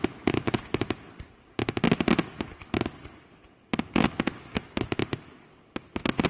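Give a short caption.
Fireworks display.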